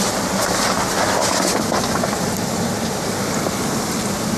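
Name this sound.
footsteps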